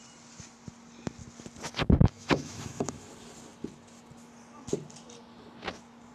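Irregular knocks and clatters of hard objects being handled, the loudest cluster about one and a half seconds in, then single knocks about once a second, over a steady low hum.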